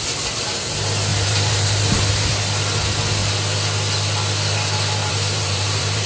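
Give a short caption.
Vibratory bowl feeder of a screw and bonded-washer assembly machine running: a low hum with bonded washers rattling through the bowl, over a steady hiss.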